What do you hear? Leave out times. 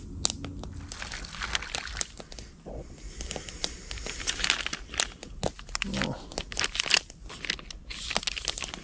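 Crinkling and rustling of a food pouch and its packaging being handled, with many sharp clicks and crackles as a small fire is lit.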